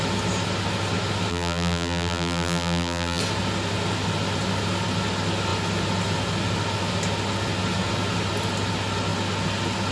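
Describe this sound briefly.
A steady low electrical hum, unchanging throughout, with a few faint small clicks scattered through it.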